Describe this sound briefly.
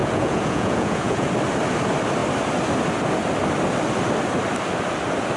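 Rough surf breaking steadily on the shore, with wind rushing across the microphone.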